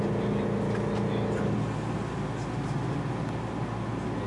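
Running noise inside a Meitetsu μSKY limited-express car (2000 series EMU) moving slowly alongside a station platform. A steady low hum, with a few steady motor tones that stop about one and a half seconds in.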